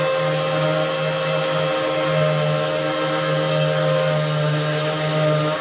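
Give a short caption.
Cordless DeWalt orbital sander running steadily as it sands the raised letters of a painted wooden sign, abrasive rubbing over wood; the pitch of its motor hum shifts slightly several times.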